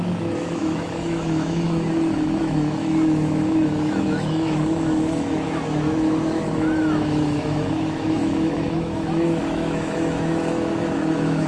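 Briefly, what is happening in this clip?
Lifted mud-bog pickup truck's engine held at high, steady revs, the pitch wavering only slightly as the truck churns through deep mud.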